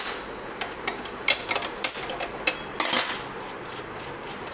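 Irregular sharp metal clicks and clinks as the nut on a motorcycle's rear brake-drum stopper (torque-arm) bolt is worked loose and taken off, with one longer, ringing clink about three seconds in.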